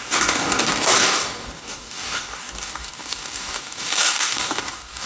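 Bubble wrap and a plastic bag crinkling and rustling as they are pulled open by hand to unwrap a steel breastplate, with louder rustles about half a second in and again about three and a half seconds in.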